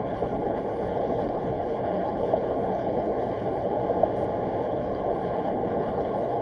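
Steady tyre and road noise inside the cabin of a moving car, an even low hiss.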